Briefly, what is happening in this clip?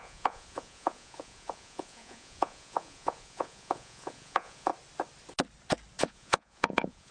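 A pestle pounds lemongrass, shallots and chillies in a large mortar to make a spice paste.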